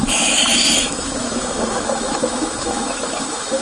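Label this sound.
scuba regulator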